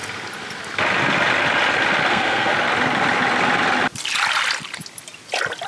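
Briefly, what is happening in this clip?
Fish being cut and scraped on a floor-mounted curved fish-cutting blade: a string of sharp clicks and scrapes.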